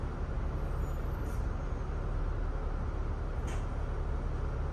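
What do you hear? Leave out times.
Diesel engine of a double-decker bus running with a steady low rumble, heard from inside the bus.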